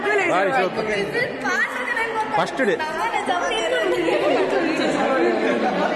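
Several women chattering and talking over one another in a large hall.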